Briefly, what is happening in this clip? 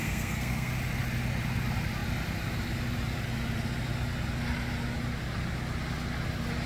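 Diesel engines of concrete mixer trucks running steadily while they discharge, a continuous low even hum.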